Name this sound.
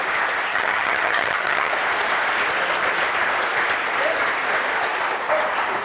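applause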